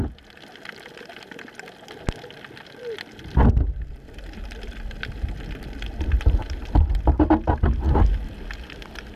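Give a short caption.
Muffled underwater sound from a camera in a waterproof housing: a steady hiss with irregular low rumbling surges of water movement and bubbling.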